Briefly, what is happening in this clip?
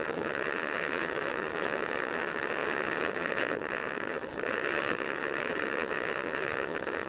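Steady wind and engine noise from a motor scooter riding in street traffic.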